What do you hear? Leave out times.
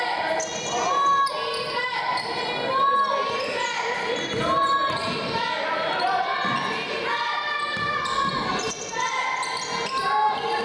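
A basketball game in a school gym: the ball bouncing on the hardwood floor amid players' and spectators' calls, echoing in the large hall.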